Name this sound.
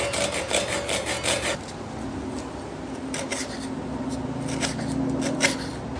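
hand saw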